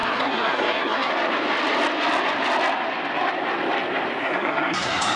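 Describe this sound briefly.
Jet engine noise from a formation of an F-22 Raptor, an F-15 Eagle and a P-51 Mustang flying past: a loud, steady rushing roar.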